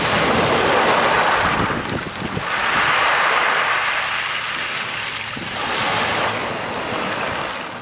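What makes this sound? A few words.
ocean waves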